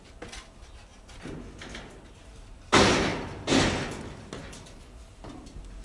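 Two loud bangs about a second apart, each with a short ringing tail, among a few lighter knocks.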